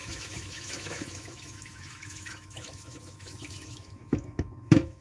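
Rinse water poured off a container of potatoes into a sink, a steady splashing trickle for about four seconds. Then come two sharp knocks about half a second apart, the second one the loudest.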